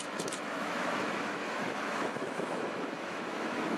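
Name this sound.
diesel locomotive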